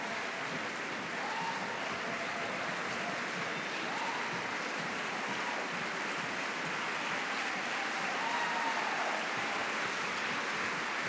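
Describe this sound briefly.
Large audience applauding steadily, with a few cheering voices rising and falling over the clapping now and then.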